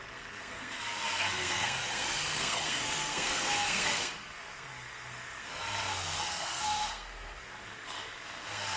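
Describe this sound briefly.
A hand tool scraping and carving a gypsum plaster cornice, cutting in a decorative border. It comes as four long rasping strokes with short pauses between them.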